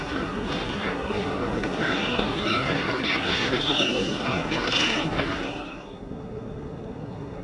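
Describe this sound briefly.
A large flock of seagulls calling, many overlapping cries over a steady wash of water.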